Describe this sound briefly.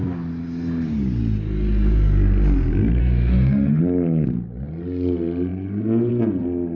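Audi A3 sedan with an APR Stage 2 tune.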